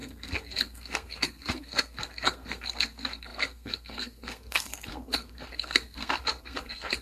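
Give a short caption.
Close-miked chewing of a mouthful of jalapeño sausage bread.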